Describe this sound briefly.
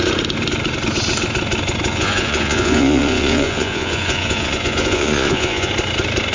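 Dirt bike engine running under load up a steep rocky trail, the throttle rising and falling.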